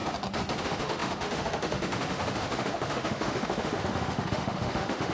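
Mazda RX-7's rotary engine with its exhaust firing a rapid, unbroken string of loud pops and crackles as the car pulls away.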